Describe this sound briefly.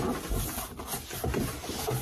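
A large cardboard shipping box being opened by hand: irregular scraping, rustling and tapping of cardboard and packing tape.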